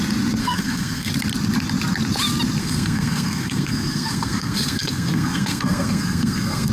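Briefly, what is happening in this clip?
Macaques giving short, brief calls amid scattered clicks and rustling.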